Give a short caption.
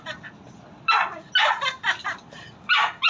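Small dog barking in quick, high yaps, coming in clusters of two or three with quieter yips between: excited play barking.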